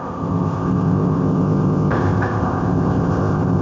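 Steady low rumbling background noise, with two faint clicks about two seconds in.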